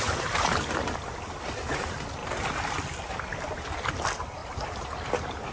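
Water lapping and splashing against the hull of a small boat at sea, with wind rumbling on the microphone. A few sharper slaps stand out, one about a second in and two more near the end.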